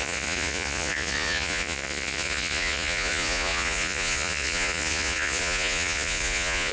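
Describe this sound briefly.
Steady hiss of splashing water, with a few faint ticks.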